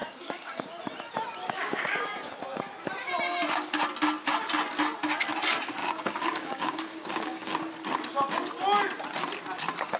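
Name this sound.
voices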